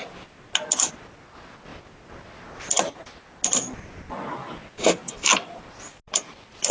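Irregular clicking of a computer mouse and keyboard, about a dozen short sharp clicks, some in quick pairs, as slides are navigated on the computer.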